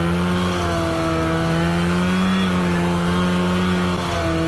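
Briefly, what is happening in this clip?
Two-stroke engine of a 1970s 400cc PPT mini off-road tank running steadily.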